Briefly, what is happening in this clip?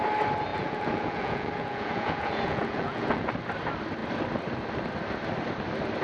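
CP 2000 series electric multiple unit running on the track, heard from an open window: steady wheel-on-rail and wind noise with a faint whine drifting down in pitch.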